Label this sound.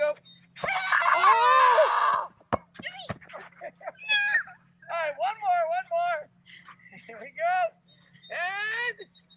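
children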